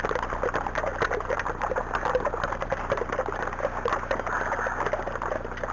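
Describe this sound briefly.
Wind and blowing snow buffeting the microphone of a rider-worn camera in a blizzard: a dense, steady crackling rush.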